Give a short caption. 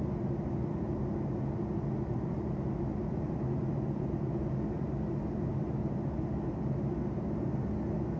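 Steady cabin noise of a Boeing 737 MAX 8 in flight, heard from a window seat over its CFM LEAP-1B engine: a low, even rush of engine and airflow with a few steady low hums running through it.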